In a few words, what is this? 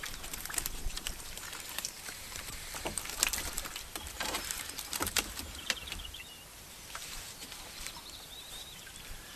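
draining water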